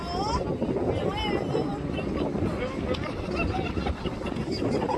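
Wind buffeting the microphone in a steady low rumble, with people talking in the background throughout.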